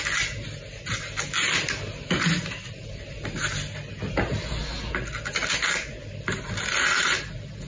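Short, irregular scratching and rustling of corrugated cardboard as its paper layer is picked at and torn away with the tip of a pair of scissors and brushed by hand.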